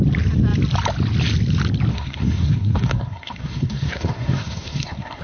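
Wind buffeting the phone's microphone, a low rumble that dips briefly about three and a half seconds in, with a few short knocks.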